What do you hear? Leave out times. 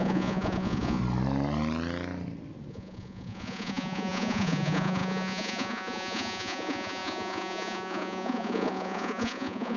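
Nissan S15 drift car's RB30 straight-six engine revving hard, its pitch rising and falling over and over as the car drifts.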